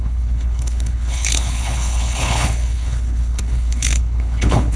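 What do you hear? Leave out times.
A steady low hum, with scattered faint clicks and taps from multimeter probe tips touching components on a power supply circuit board.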